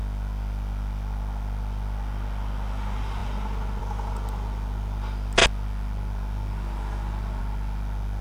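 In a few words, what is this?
game click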